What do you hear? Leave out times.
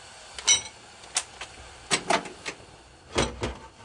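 A spoon stirring and scraping thick rice-and-egg porridge in a pot, with frequent clinks and scrapes against the pot's sides.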